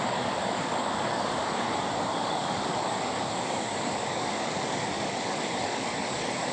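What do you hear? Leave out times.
Water rushing over rocks in a small cascading waterfall.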